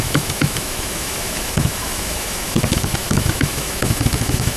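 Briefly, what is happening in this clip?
Typing on a computer keyboard: irregular runs of key clicks and taps with short pauses between them.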